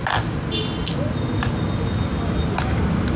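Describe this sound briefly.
Hard plastic toy truck parts clicking and knocking as they are handled.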